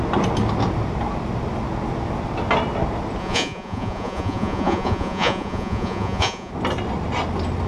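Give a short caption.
Scattered metal clicks and clinks of a ratchet wrench working a bolt on a steel sawmill bracket.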